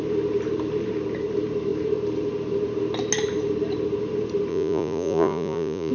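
A spoon scooping mayonnaise out of a jar into mashed potatoes in a glass dish, with a few light clinks and soft squelches, over a steady droning hum.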